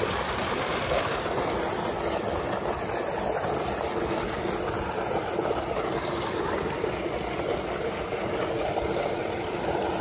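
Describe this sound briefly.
Irrigation water rushing and splashing, from a tube-well pipe pouring into a basin and running along a concrete channel, with a steady machine hum underneath from the pump.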